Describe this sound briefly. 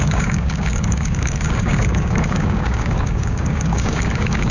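Ripmo V2 mountain bike descending a steep, rough trail at speed: constant wind rumble on the camera microphone over a continuous rattle and clatter of tyres and bike over rocks and roots.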